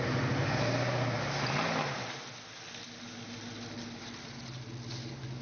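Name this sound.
vehicle engine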